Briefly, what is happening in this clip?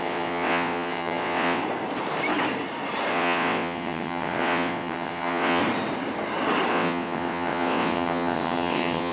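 CSX intermodal freight train rolling past close by.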